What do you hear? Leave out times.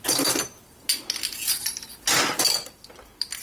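Loose metal engine parts clinking and jangling against each other as they are handled and moved aside, in several separate short bursts.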